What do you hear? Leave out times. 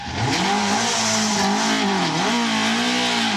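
Rally car engines revving hard through the gears, pitch climbing and dropping with each change.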